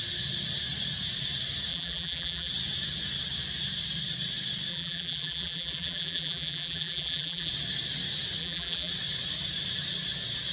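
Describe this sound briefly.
Steady, unbroken drone of cicadas with a fainter low rumble underneath.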